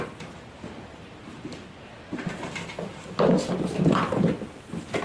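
British Shorthair kitten romping at the base of a cat tree: scattered light taps, scratches and knocks of paws and claws on the post and base, with a louder flurry of knocks about three seconds in.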